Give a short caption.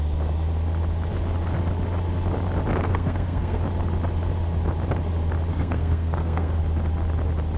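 Humber Pig armoured truck's Rolls-Royce B60 straight-six petrol engine running as the vehicle drives, heard from the cab.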